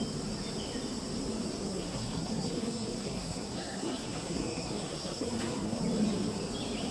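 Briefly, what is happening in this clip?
Forest ambience: a steady high insect drone with many short bird chirps, over a louder low rumble.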